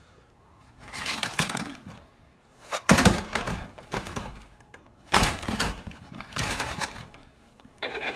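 Hard objects clattering and rustling as they are handled, in about five separate noisy bursts with quiet gaps between them.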